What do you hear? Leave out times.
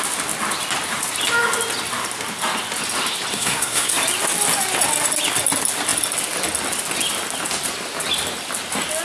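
A palomino gelding's hoofbeats as it lopes on soft arena dirt.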